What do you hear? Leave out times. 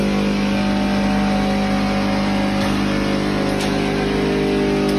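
Scrap-metal conveyor machinery running with a steady hum.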